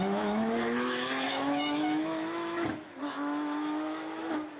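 Porsche 911 rally car's flat-six engine accelerating hard out of a hairpin, its note climbing steadily. It breaks briefly twice for quick upshifts, about three seconds in and near the end, as the car pulls away.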